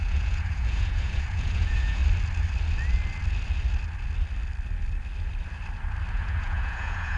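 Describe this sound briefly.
Wind rushing over the camera microphone in paraglider flight.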